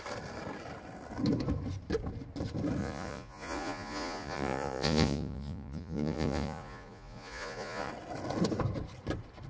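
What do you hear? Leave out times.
Skateboard wheels rolling over rough asphalt, the rumble swelling and fading as the board speeds up and slows, with scraping and occasional sharp clacks of the board.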